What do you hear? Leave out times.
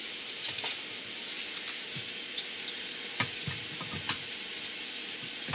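Water trickling and splashing steadily into a basement sump pit. Scattered knocks and clunks come as a submersible sump pump on a PVC stand is lowered into the pit and set among the pipes.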